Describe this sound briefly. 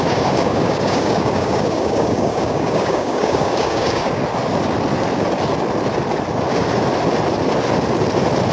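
Steady wind buffeting on the microphone of a fast-moving vehicle, mixed with a continuous low running rumble.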